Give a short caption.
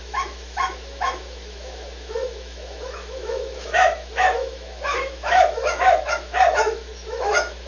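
Dogs barking repeatedly, short barks in clusters with pauses between them.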